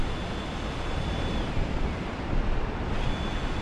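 Steady rush of surf and wind. A faint high-pitched whine holds steady, drops in pitch partway through, then comes back and slides down again near the end.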